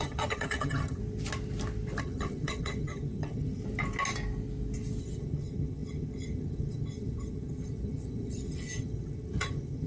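A frying pan and spatula clinking and scraping as minced beef and vegetable filling is tipped out and spread in a glass baking dish. A quick run of clinks in the first few seconds, the sharpest about four seconds in, then quieter spreading with one more clink near the end.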